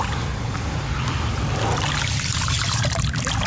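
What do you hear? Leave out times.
Wet sand-cement chunks dipped and crumbled by hand in a tub of muddy water: water trickling and splashing, with many irregular gritty crumbles and splashes.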